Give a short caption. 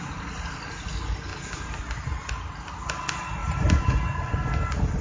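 Road noise from a vehicle moving along a wet road in rain: a steady low rumble with a hiss of tyres, spray and wind.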